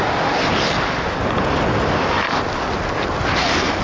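Wind rushing over the microphone of a camera on a paraglider in flight: a steady rush of airflow, with a few brief louder swishes about a second in, midway through, and near the end.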